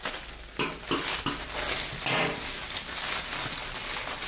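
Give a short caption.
Bubble wrap and plastic packaging crinkling and rustling as a rolled diamond painting is unwrapped and pulled out.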